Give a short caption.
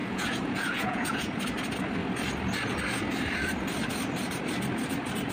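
Colouring strokes scratching and rubbing across paper, over a steady low background hum.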